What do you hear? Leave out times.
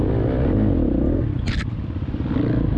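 KTM 250 EXC-F enduro motorcycle's single-cylinder four-stroke engine being ridden hard, its pitch rising and falling again and again as the throttle opens and closes.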